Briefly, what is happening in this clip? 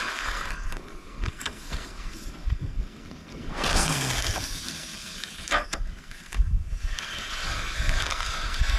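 Outdoor swamp ambience.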